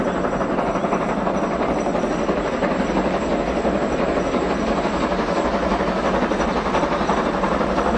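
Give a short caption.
Steam locomotive 50 3648, a German class 50 2-10-0, approaching under power with a passenger train: the chuffing of its exhaust grows louder as it draws near.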